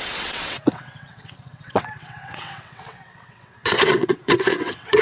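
A short burst of TV static hiss, cut off sharply under a second in. Then a quiet stretch with a few faint clicks, and from about four seconds in a louder run of sharp clicks and short pitched sounds.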